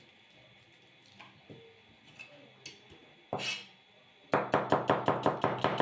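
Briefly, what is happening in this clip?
Broad-bladed kitchen knife chopping a red onion on a plastic cutting board.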